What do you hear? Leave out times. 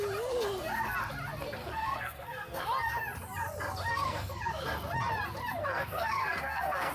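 Playground background of overlapping children's voices: many short calls, squeals and shouts, none standing out above the rest.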